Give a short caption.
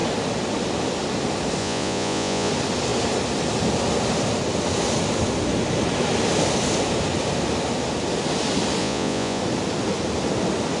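Rough sea surf breaking over shore rocks: a continuous rushing wash of foaming water.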